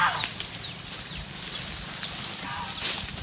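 Chickens calling, with a loud squawking call right at the start and a softer one about two seconds in, among short high peeps.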